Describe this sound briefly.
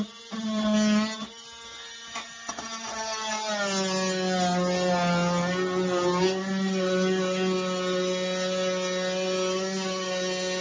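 Cordless oscillating multi-tool running with a steady high buzz, its blade cutting into a hard plastic battery case.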